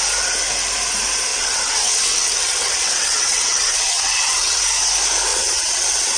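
Handheld hair dryer running, giving a steady hiss of blown air.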